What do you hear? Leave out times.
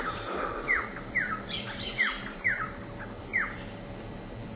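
Steady high-pitched insect drone, with a bird calling in three runs of quick, short notes that sweep downward. A few sharp, higher chirps come now and then.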